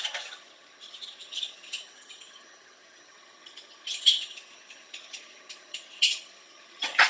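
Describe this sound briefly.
Scattered clinks and clatters of kitchen utensils and small metal items being handled.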